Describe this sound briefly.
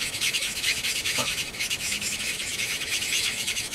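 Tip of a Stampin' Blends color lifter, an alcohol-marker blender, scrubbing in small circles on cardstock.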